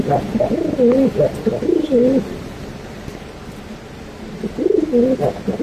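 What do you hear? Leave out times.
Chila pigeons cooing in their nest boxes: a string of low coos that swoop up and down in pitch, the display cooing that goes with a pigeon's puffed-up courtship dance.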